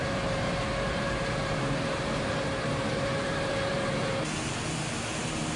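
Laverda AL Quattro Evo combine harvester running, its engine and machinery making a loud steady noise with a thin steady whine that stops about four seconds in, where the sound shifts abruptly.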